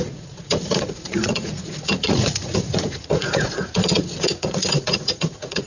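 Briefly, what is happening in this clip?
Irregular clicks, clinks and knocks of hand tools and metal parts being handled, from work on a tractor's power-steering cylinder. The sounds come in uneven clusters.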